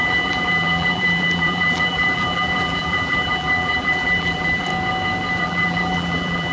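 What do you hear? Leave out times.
Dutch level-crossing warning bells ringing rapidly and steadily while the barriers lower.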